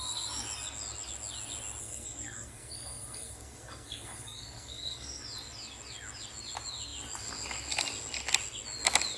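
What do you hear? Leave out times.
Outdoor ambience of birds chirping and trilling in rapid repeated notes, over a steady high-pitched buzz and a low constant hum.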